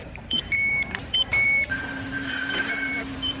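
Store self-checkout and its barcode scanner beeping: a string of short high beeps about half a second in, then from halfway a steadier high chime over a low, even hum.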